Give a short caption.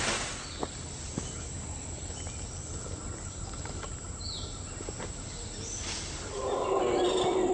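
Mantled howler monkeys roaring in the canopy.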